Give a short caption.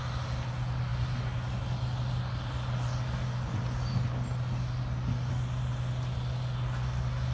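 Heavy diesel engines of a crawler bulldozer and a tracked hydraulic excavator running as they shift earth, a deep steady drone throughout.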